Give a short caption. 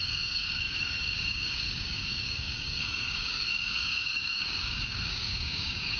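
Steady high-pitched jet turbine whine, two held tones that stay level, over a low rumble that swells and fades.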